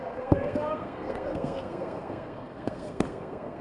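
A few dull thuds of boxing gloves landing during an exchange, the strongest about half a second in, over the steady hum of an arena crowd.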